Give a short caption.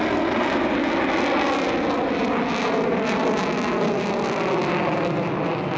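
F-16 Fighting Falcon single-engine fighter jet flying past in a display pass, its engine noise loud and continuous.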